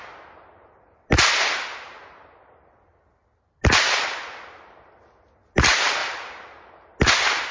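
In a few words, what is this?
rifle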